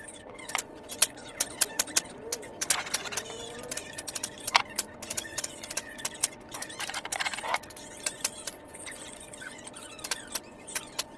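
Hand-tool handling: scattered sharp clicks and clinks with a few short scrapes, from a metal putty knife and a foil container of grey filler being worked while the filler is pressed into a groove in a wooden table top.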